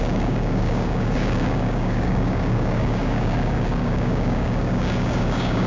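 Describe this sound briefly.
Diesel-electric locomotive running steadily: a loud, constant low engine drone with a dense rushing noise over it.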